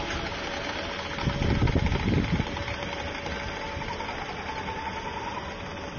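Electric hoist motor of a suspended work platform (gondola) running steadily as it lowers the platform, a steady mechanical whine. Low thumps stand out about two seconds in and again near the end.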